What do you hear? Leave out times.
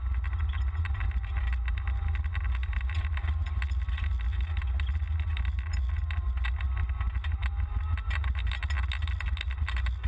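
Golf cart driving, heard from a camera mounted on the cart, with heavy low wind rumble over the microphone.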